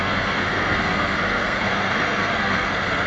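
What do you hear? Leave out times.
Suzuki GSX-R150's single-cylinder engine running flat out in sixth gear, holding close to top speed at about 155 km/h. Steady, unbroken engine drone mixed with a heavy rush of wind.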